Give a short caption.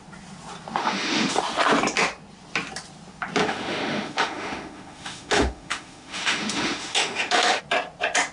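Irregular clicks, taps and short scrapes of a small hand tool and bicycle cables being handled as the cables are pulled off a road bike.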